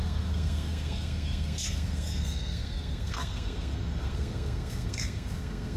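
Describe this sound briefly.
Forest ambience.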